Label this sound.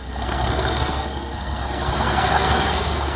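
diesel locomotive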